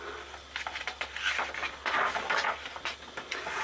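A paper page of a hardcover picture book being turned by hand: a few soft rustles and brushes of paper.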